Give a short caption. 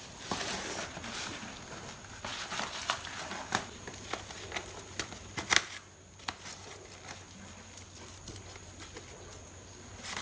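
Banana leaves rustling and crackling in the hands as they are folded and tied into a parcel around a fish, in irregular crisp clicks.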